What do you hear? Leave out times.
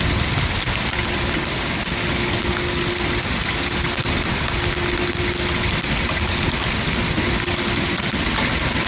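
Steady rain.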